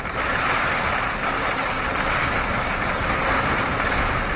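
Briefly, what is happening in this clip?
Thunderstorm.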